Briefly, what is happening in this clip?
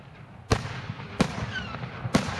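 Fireworks display.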